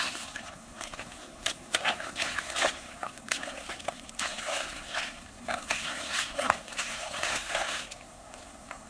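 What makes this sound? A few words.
footsteps in water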